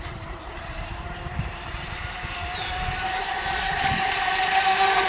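RC speedboat running flat out on the water: a high motor-and-propeller whine that grows louder and rises slightly in pitch about two and a half seconds in, with gusty wind rumble on the microphone.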